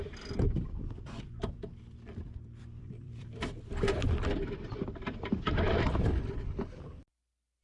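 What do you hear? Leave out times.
Rubber boots stepping and shuffling on the deck of a small outboard boat, with repeated knocks and clunks against the hull.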